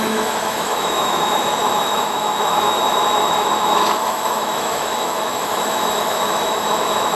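Immersion blender running steadily at high speed with a high whine, puréeing fresh strawberries into sauce in a plastic beaker. The pitch dips briefly about four seconds in.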